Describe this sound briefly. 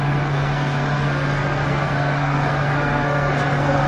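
Steady low mechanical hum, like an engine or machine running at constant speed, with a faint higher tone that wavers a little.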